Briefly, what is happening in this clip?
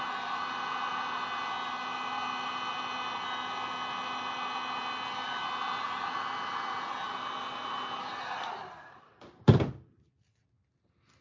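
Electric heat gun blowing steadily, its fan motor running with a few steady whine tones.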